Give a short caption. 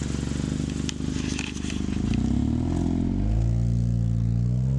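Honda Accord's aftermarket Tsudo dual race exhaust as the car pulls away and accelerates.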